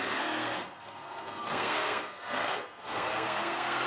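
Monster truck engine revving hard in four surges, the throttle opened and backed off between them, with the engine note climbing during each surge.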